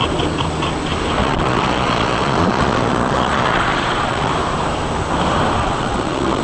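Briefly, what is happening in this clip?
Wind noise on a camera microphone left on a snowy slope.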